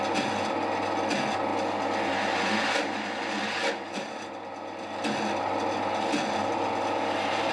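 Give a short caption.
Bandsaw running and cutting out a small buffalo-horn blank: a steady motor hum under the rasp of the blade.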